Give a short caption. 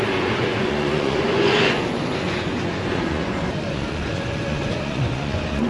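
Bus engine running.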